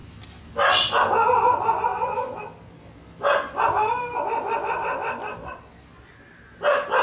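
A dog barking and whining in four bouts, the two longest drawn out over two to three seconds each.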